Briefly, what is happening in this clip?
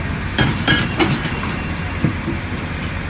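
Cat excavator with a hydraulic breaker hammer working rock.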